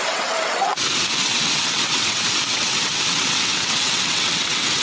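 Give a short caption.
Steady rush of muddy floodwater.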